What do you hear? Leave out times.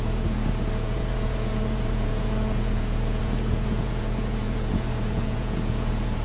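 Steady hiss with a low, even hum: the background noise of an old recording between verses of a Quran recitation.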